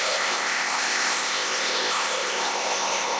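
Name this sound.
table saw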